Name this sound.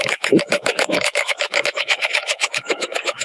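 rubbing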